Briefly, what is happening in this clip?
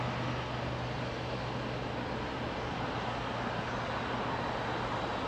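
Steady rushing noise of a large passing vehicle, slowly fading.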